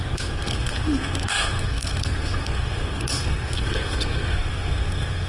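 Scattered small clicks and taps of a clear hard-plastic iPod Touch case being pressed and fitted by hand, about a second and a half in the loudest, over a low steady hum.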